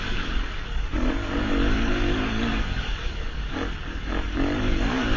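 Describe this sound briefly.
Four-stroke Husqvarna enduro motorcycle engine being ridden hard, revving up in repeated bursts of acceleration and easing off between them, with the bike clattering over bumps and wind rumbling on the microphone.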